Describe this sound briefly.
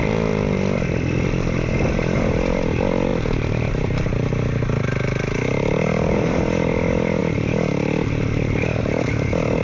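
2018 KTM 500 EXC-F dirt bike's single-cylinder four-stroke engine running under load on a dirt trail, its pitch rising and falling over and over as the throttle opens and closes.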